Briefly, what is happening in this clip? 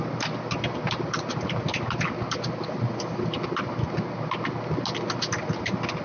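Typing on a computer keyboard: several runs of quick keystrokes with short pauses between them.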